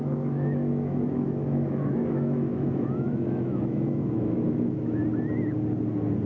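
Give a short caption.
Engines of an offshore racing powerboat running at high speed, a steady deep drone.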